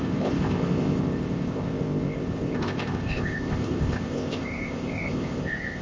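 Steady electric hum of aquarium equipment, the motors of air pumps and filters running. A few faint, short, high chirps and light clicks come in about halfway through.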